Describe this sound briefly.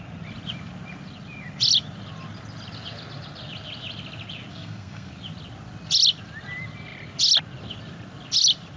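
Male house sparrow chirping.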